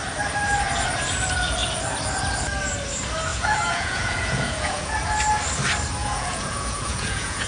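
Rooster crowing, a long call starting about half a second in followed by shorter calls, over a steady low rumble.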